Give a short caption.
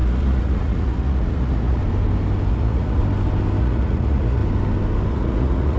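Steady low drone of a motor vehicle on the move, its engine and road noise running without a break.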